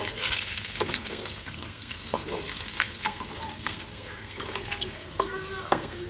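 Spice-coated fish steaks sizzling as they fry in oil in an aluminium kadhai. A steel slotted spatula scrapes and clicks against the pan again and again as the pieces are turned.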